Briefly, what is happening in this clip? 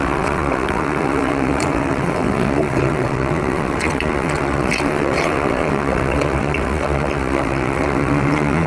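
Close-up chewing and biting of a man eating rice, tocino and cucumber by hand, with scattered small crisp clicks and crunches. Under it runs a steady low background hum.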